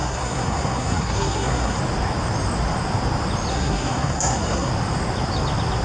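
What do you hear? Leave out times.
Outdoor ambience: a steady high insect drone with a faint, evenly repeating chirp, scattered short bird calls, and a low rumble underneath. A few sharp clicks stand out.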